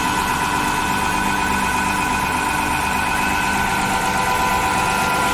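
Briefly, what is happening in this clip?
Steady industrial machinery hum with a few constant whining tones.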